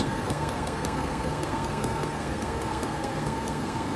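Soft rustling and faint light ticks of hands kneading crumbly oat-flour dough in a stainless steel bowl, over a steady low hum.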